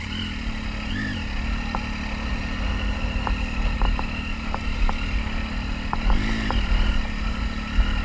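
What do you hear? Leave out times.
Triumph Tiger 800 XC's inline three-cylinder engine running at low speed off-road, the revs rising and falling.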